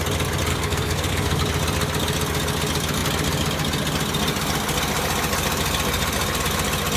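Chevrolet C3 Corvette's V8 engine idling steadily, a close, even low rumble.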